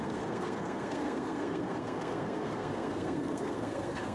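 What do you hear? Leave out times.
A narrow-gauge steam train running past on the track.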